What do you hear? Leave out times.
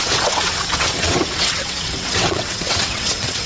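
Several people on foot pushing through rainforest undergrowth: footsteps on the forest floor and packs and brush rustling, heard as an irregular string of crunches and snaps. Underneath runs a steady high insect drone.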